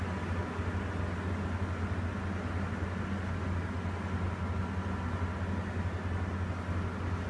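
ED79 electric locomotive humming steadily close by: a constant low drone with a faint steady whine above it. Near the end there is a brief high tone and a click.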